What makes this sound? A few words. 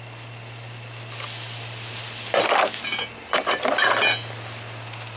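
rustling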